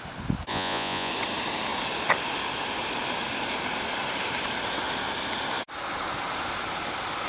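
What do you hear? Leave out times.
Outdoor ambience.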